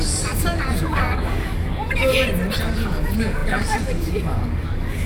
Chiang Kai-Shek Memorial Hall, Taipei City - anti–nuclear power
anti–nuclear power, Sony PCM D50 + Soundman OKM II